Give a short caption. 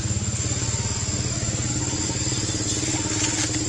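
A motor engine running steadily.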